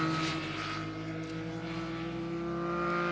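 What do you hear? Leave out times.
Triumph Speed Triple RS's 1050 cc three-cylinder engine running on track through its Arrow exhaust, holding a fairly steady note.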